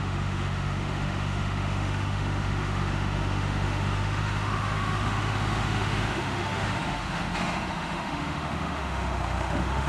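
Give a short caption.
Massey Ferguson 260 Turbo tractor's diesel engine running steadily under load as it hauls a heavily loaded trolley, growing louder as it comes closer.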